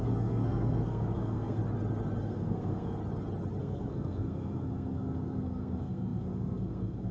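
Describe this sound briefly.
A 1993 Ford Explorer's 4.0-litre OHV V6 idling steadily, heard from inside the cab. It is the fast warm-up idle after a cold start, settling lower.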